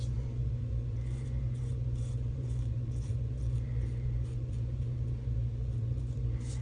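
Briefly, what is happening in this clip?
Executive Shaving Co. Outlaw stainless steel double-edge safety razor scraping through lathered stubble on an across-the-grain pass.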